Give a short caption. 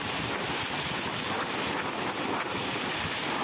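Strong storm wind gusting hard across the microphone, with heavy rain falling.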